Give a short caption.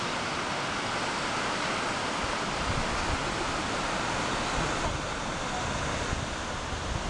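Falls of Measach waterfall dropping into the gorge: a steady rush of falling water, with low wind buffeting on the microphone now and then.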